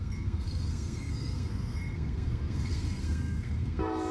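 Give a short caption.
Norfolk Southern locomotive's air horn sounding the grade-crossing signal: long, long, short.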